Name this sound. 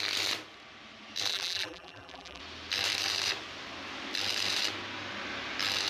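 arc welder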